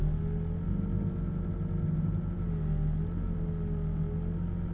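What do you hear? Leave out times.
Backhoe's diesel engine running steadily while digging footings, its pitch dipping and rising slightly under the changing load.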